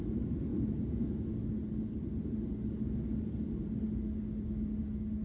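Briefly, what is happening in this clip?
Cabin sound of a Boeing 737 on its landing roll: a loud, steady low rumble of engines and runway.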